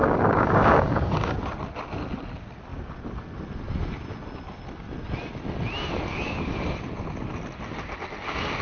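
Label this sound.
wind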